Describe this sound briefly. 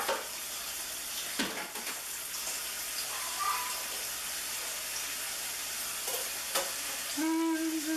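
Ground meat and diced vegetables sizzling steadily in a pan on the stove, with a few sharp knocks of utensils or containers.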